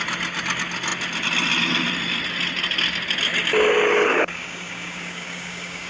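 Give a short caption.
Truck engine running hard under load while towing a stuck pickup out of soft sand, with a fast steady rattle.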